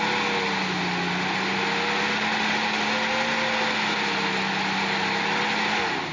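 Ford Ranger pickup's engine revved hard and held at high revs as its wheels spin in deep mud. The revs dip briefly near the end, then pick up again.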